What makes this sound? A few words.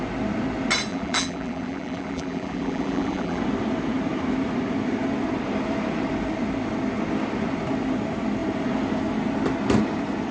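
spoon and wok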